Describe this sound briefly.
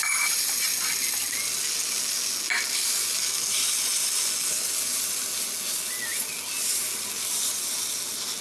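Mung bean batter sizzling in hot oil in a non-stick frying pan, loudest as it is poured in and slowly dying down.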